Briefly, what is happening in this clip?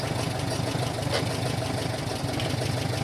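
VW Beetle's 2.0-litre Transporter engine idling steadily.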